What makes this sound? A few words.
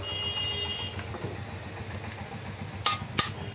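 hammer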